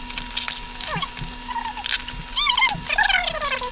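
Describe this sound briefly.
Many short animal calls, each falling in pitch, coming one after another and sometimes overlapping, mixed with the crinkle of plastic bubble wrap being handled.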